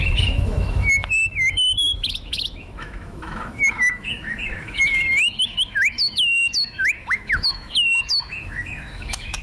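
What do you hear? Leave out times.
White-rumped shama (murai batu) calling in its aggressive 'kretekan' and 'tembakan' style.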